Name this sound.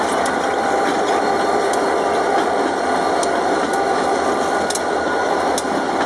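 train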